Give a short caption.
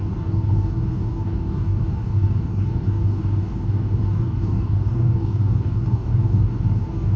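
Steady engine and cabin noise inside a Boeing 757 airliner: a low rumble with two constant hums, the engines holding a steady setting with no spool-up.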